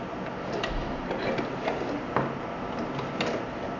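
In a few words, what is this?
sewing machine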